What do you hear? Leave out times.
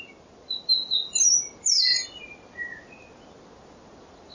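Small electric motor of a toy tractor driving a model chaff cutter's flywheel by a belt.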